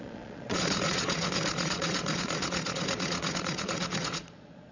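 Electric school sewing machine running, driven by its foot pedal, with a rapid even needle beat of about eight strokes a second. It starts about half a second in and stops suddenly near the end. It is stitching a short distance backwards and forwards to secure the end of the seam.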